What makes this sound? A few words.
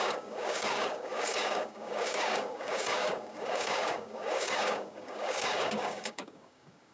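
car starter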